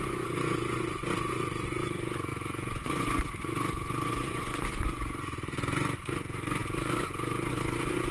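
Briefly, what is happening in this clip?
Honda TRX450R quad's single-cylinder four-stroke engine running hard on a trail, its revs rising and falling. Clatter and a few sharp knocks come from the machine bouncing over rough ground.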